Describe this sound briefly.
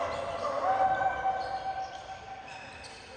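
Basketball bouncing on a hardwood gym floor as it is dribbled and played, with players' voices and calls throughout.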